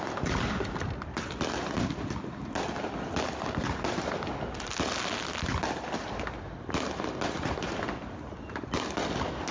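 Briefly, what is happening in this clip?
Fireworks going off.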